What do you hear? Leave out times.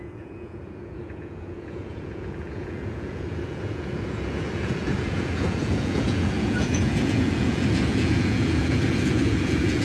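A freight train of tank wagons rolling past on the rails.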